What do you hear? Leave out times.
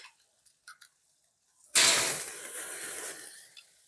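Cooking utensils clicking and knocking.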